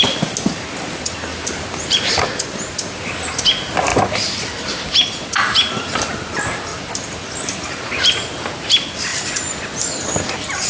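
A flock of wild turkeys calling: many short, high chirping calls scattered throughout. A shot turkey flaps on the ground, giving a few sharp wing thuds, the loudest about two and four seconds in.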